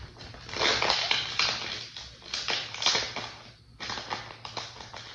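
Foil wrapper of a Yu-Gi-Oh booster pack crinkling and tearing as it is ripped open by hand, in bursts of rustling, then shorter crackles as the cards are slid out of it near the end.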